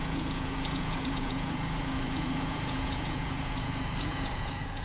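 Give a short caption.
Junak M12 motorcycle engine running under way, a steady note with a low hum.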